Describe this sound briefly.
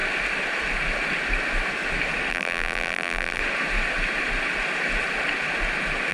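Steady rush of a rocky mountain creek, the water running fast over stones in shallow riffles, an even, unbroken sound.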